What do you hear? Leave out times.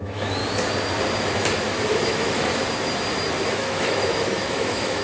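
Plastic clicks and knocks as the clear dust container of a Bosch BGS21X320 bagless vacuum cleaner is fitted back in place.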